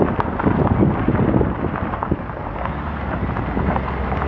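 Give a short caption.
Team car driving slowly over a rough dirt and grass track, heard from a camera on the outside of the car: wind buffeting the microphone and tyres rumbling and crunching on the dirt.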